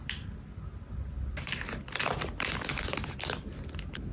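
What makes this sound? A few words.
plastic wrapper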